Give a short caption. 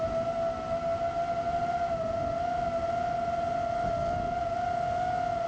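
DJI FPV drone's motors and propellers whining steadily in flight, the pitch wavering slightly as the throttle shifts.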